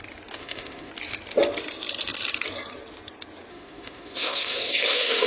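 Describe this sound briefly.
Hands squeezing wet grated coconut in a bowl to press out coconut milk.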